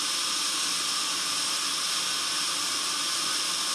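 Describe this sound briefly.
Band sawmill running steadily: a continuous high-pitched mechanical whine and hiss from the band saw's blade and drive.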